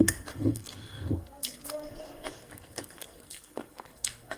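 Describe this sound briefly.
Eating sounds: noodles being slurped and chewed, with a fork clinking against a glass dish and a ceramic bowl in scattered sharp clicks.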